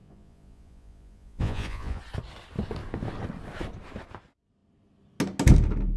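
Cardboard parcel boxes picked up and handled, rustling and scraping for about three seconds. Near the end a wooden apartment door swings shut with a few knocks and one heavy thud.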